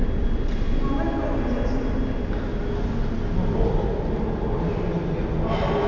strolling around at Halle, main station
(Sony PCM D50, Primo EM172)
27 October 2016, 20:15